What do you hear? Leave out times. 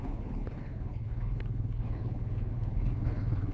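Motorcycle engines running on a dirt trail.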